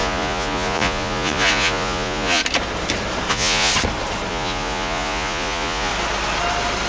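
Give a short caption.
A 2004 Land Rover Freelander's 2.5-litre V6 idling steadily, heard from inside the cabin.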